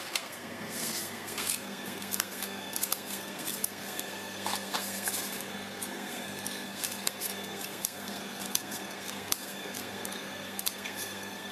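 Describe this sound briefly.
Fresh flat-leaf parsley being plucked from its stems by hand: a run of small crisp snaps and leaf rustles, with sprigs dropping onto a wooden cutting board. A steady hum sits underneath.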